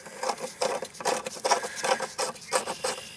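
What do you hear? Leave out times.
Brass garden-hose coupling being threaded onto an outdoor faucet spout by a gloved hand.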